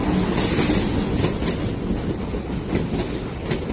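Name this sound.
train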